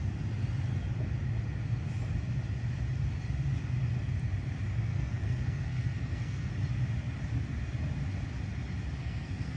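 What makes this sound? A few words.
diesel locomotive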